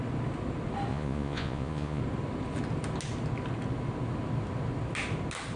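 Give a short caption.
Steady background hum of a room.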